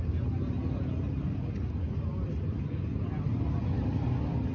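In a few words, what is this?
engine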